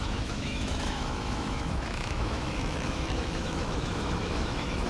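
Motor scooter riding at speed, its engine running steadily under a constant rush of wind and road noise.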